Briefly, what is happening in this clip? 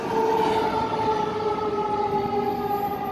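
Fire truck siren sounding as the pumper drives away, a steady tone that slowly falls in pitch.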